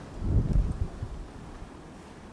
slowly walking through the doors of city walls; umbrella, drops, rain; heavy wavy and windy situation